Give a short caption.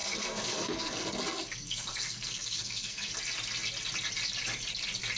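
Whole spices (coriander seeds, bay leaves, cinnamon, cloves and cardamom) in hot oil in a large aluminium pot.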